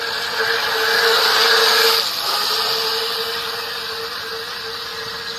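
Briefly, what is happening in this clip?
Electric motors of a Toyshine 3223 RC speedboat with twin tail propellers, running at speed with a steady high whine.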